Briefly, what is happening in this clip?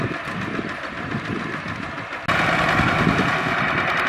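Kubota RT single-cylinder diesel engine of a two-wheel walking tractor running under load while plowing, with irregular low thumps throughout.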